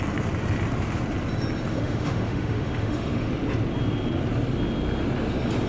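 Steady low rumble of diesel road-building machinery, a motor grader and a road roller, mixed with passing motorbike traffic. Two short high beeps of a reversing alarm come past the middle.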